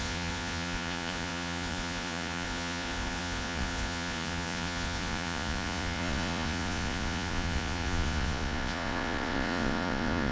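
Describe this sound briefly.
Pressure washer running, with its motor whining steadily and the jet hissing onto a concrete walkway.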